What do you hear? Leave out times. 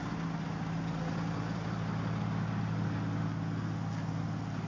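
Heavy diesel engines of an asphalt paver and a dump truck running steadily as hot asphalt is fed into the paver.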